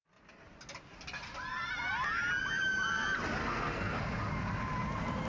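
Roller coaster riders screaming, several overlapping wavering screams, over the loud steady rush of the coaster train passing close by on its track.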